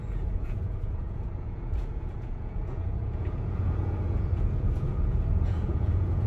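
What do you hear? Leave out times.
Cabin noise inside a MAN NL323F single-deck city bus under way: a steady low drone of the diesel engine and road rumble, with a faint whine that rises and falls in pitch.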